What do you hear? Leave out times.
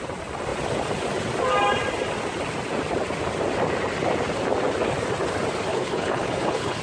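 Wind rushing over the microphone of a camera riding through dense motorcycle and car traffic, with the steady noise of the vehicles all around.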